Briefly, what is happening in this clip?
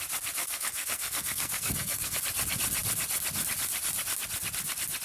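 Hand-drill friction fire: a long wooden spindle spun between the palms, grinding into a wooden board with a fast, dry chattering rub.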